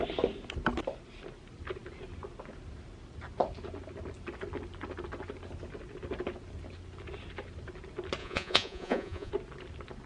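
Irregular light clicks and taps of a handheld phone camera being handled close to the microphone, over a faint steady hum; the clicks come thicker about eight to nine seconds in.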